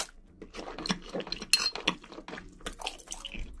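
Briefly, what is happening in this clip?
Close-miked eating of wide Chinese glass noodles (dangmyeon): wet slurps and chewing smacks in quick runs.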